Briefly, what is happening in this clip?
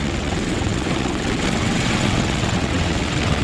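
MV-22B Osprey tiltrotors in helicopter mode, their twin proprotors and Rolls-Royce turboshaft engines giving a steady, loud rotor noise heavy in the low end, its tone changing slightly a couple of times.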